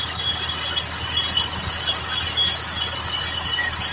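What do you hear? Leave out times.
Truck-mounted borewell drilling rig running steadily as it drills a borewell: a continuous low drone with short, high metallic ringing tones scattered over it.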